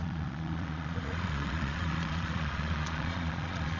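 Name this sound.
tractor engine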